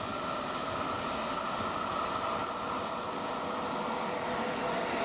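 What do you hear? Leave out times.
ÖBB class 1044 electric locomotive and its train passing close by.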